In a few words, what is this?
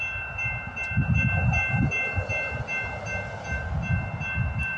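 crossing bell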